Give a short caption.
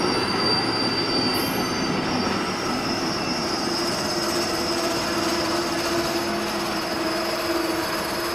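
An Amtrak Siemens SC-44 Charger diesel locomotive leads a passenger train past at speed.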